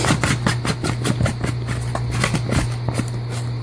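Grey plastic screw cap being twisted by hand onto a Nutrafin CO2 canister: a run of small, irregular clicks and scrapes from the cap and threads, thinning out near the end.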